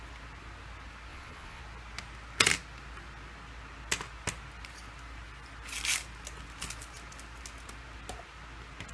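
Hands handling phone parts and plastic packaging: a sharp tap about two and a half seconds in, a few lighter clicks, and a brief crinkle around five and a half seconds in, over a steady low hum.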